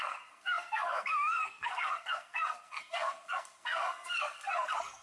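Beagles baying in quick, overlapping yelping calls as they run a hare's track.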